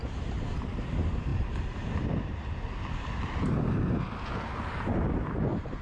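Wind rushing over the microphone as a BMX bike rolls along a concrete street. It swells and eases in gusts, strongest a little past the middle.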